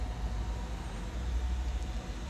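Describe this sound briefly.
Electric motor of a motorhome's drop-down bed running as it drives the bed up: a steady low hum with a few light clicks.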